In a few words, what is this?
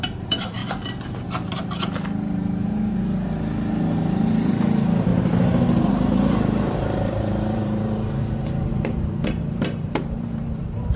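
knife chopping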